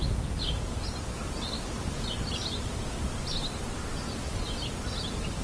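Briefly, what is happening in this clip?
Hot tea being poured into a cast-iron cup.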